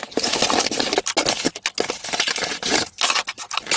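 Parcel being unpacked by hand: cardboard, bubble wrap and clear plastic parts bags rustling and crinkling, with a few sharp clicks and taps about two and three seconds in.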